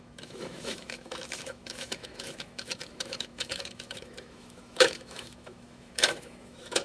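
Small scattered clicks and scrapes of a tiny screwdriver working the screw that holds the finger guard inside the Macap M4 grinder's doser chamber, with three sharper clicks in the last few seconds.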